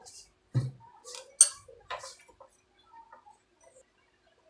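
Metal spoon clinking and scraping against a ceramic plate as salt is mixed into coarsely ground green chutney: a few light taps and a sharper clink near the end.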